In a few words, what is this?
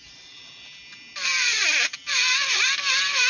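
rotary grinder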